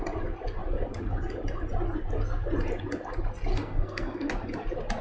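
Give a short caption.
Stylus tapping and scratching on a writing tablet as words are handwritten: a quick irregular run of light clicks, over a steady low mains hum.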